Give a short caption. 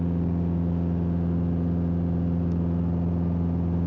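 Cessna 172SP's four-cylinder Lycoming engine and propeller droning steadily in flight, heard from inside the cabin.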